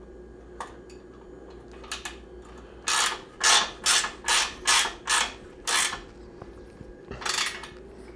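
Ratcheting 18 mm wrench tightening a rear axle nut. It makes a few light clicks, then a run of about seven quick ratchet strokes, roughly two a second, and one more stroke near the end.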